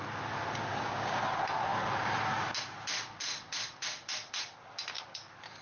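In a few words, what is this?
hammer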